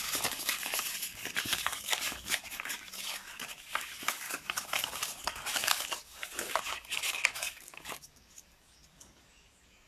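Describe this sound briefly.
Cardboard shipping box being handled, rustling and scraping in irregular bursts, with a few sharp knocks.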